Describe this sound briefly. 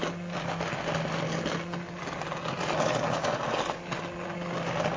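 A 300-watt electric immersion (stick) blender running steadily in a pot of soup, its blades puréeing the liquid. Its motor hum rises and dips a little as it is moved through the pot.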